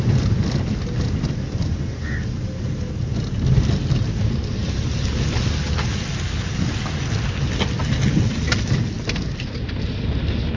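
Wind buffeting the microphone and road rumble from travelling in a moving vehicle: a loud, steady low rumble with a few light clicks.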